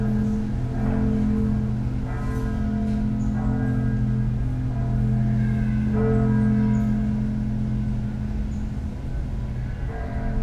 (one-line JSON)
{"title": "Berlin Bürknerstr., backyard window - churchbells and ambience", "date": "2020-10-03 12:10:00", "description": "Tag der Deutschen Einheit (German unity day), churchbells in the yard, ambience\n(Sony PCM D50, Primo EM172)", "latitude": "52.49", "longitude": "13.42", "altitude": "45", "timezone": "Europe/Berlin"}